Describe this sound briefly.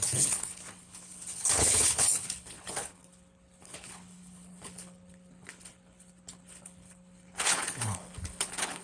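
Rustling and crunching of litter and plastic sheeting being disturbed, in two noisy spells.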